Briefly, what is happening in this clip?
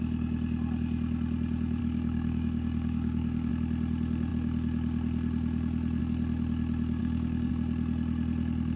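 Off-road 4x4 engine idling steadily with an even, fast throb.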